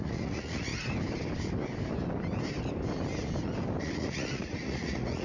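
A colony of burrowing parrots calling, many calls overlapping without pause, several each second.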